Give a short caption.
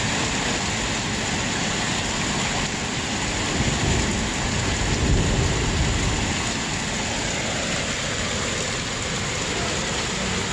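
Hail falling steadily on pavement and a yard, a dense, even hiss.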